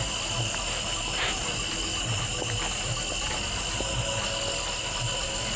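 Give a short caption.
Steady night chorus of crickets and other insects, a continuous high trilling.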